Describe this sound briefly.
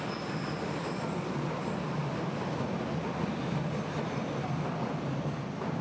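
Old U-Bahn train running along the platform and out of the station: a loud, continuous rumble of wheels on rail.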